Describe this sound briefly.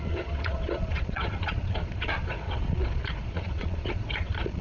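A person chewing a mouthful of buffalo meat curry close to the microphone, with a scatter of small, irregular wet clicks and smacks of the mouth.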